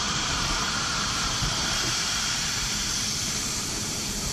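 Air hissing out of a fire hose nozzle as incoming water pushes it out of the line while the hose charges: a loud, steady rush.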